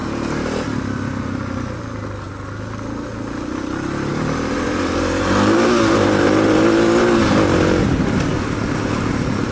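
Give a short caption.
Suzuki DR650's single-cylinder four-stroke engine running steadily at low speed, heard from the rider's helmet camera.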